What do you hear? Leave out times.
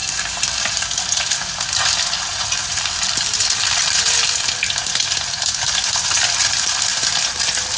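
Flour-dusted fish pieces shallow-frying in hot oil in a small saucepan: a steady, dense crackling sizzle as they are turned with chopsticks.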